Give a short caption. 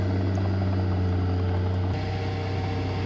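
Heavy diesel engine of an earthmoving machine running continuously.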